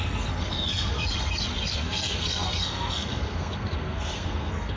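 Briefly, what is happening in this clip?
Outdoor ambience.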